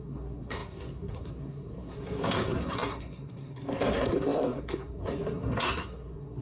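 A lower kitchen cabinet opened and rummaged in: knocks and clattering of kitchenware in three short bursts as a metal box grater is taken out, over a steady low hum.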